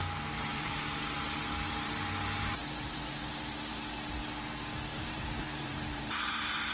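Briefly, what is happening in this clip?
Tormach PCNC 1100 CNC mill machining an aluminium plate: the spindle runs steadily while an end mill cuts the part outline, with a continuous hiss and a steady hum. The sound changes abruptly a few times as the machining shots switch.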